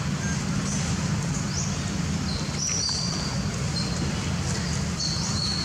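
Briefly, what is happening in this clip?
Dry leaf litter rustling and crackling under a baby macaque's hands and feet as it crawls about, over a steady low rumble, with short faint high chirps now and then.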